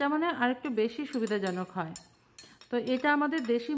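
A metal knife scraping and clinking against bowls as chopped greens are scraped from a small ceramic bowl into a glass mixing bowl. There are a few sharp clinks about halfway through, under a woman's talking.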